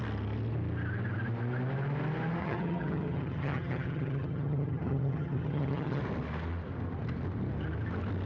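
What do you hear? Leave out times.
Four-cylinder demolition derby cars' engines running hard and revving.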